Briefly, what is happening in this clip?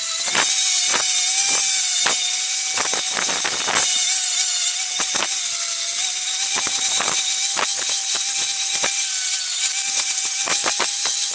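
Angle grinder with a flap disc grinding the steel face of a hammer head, shaping it into a rounding-hammer dome.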